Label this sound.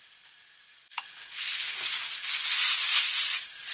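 plastic bag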